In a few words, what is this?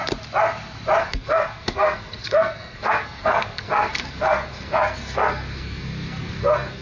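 dog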